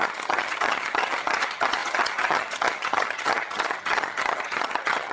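Audience and cast applauding, many hands clapping steadily.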